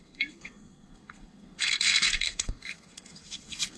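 Small metal parts clinking: a cable lug and nut being fitted onto the threaded terminal stud of a Blue Sea battery main switch. A couple of faint clicks come first, then a quick cluster of clinks and rattles near the middle.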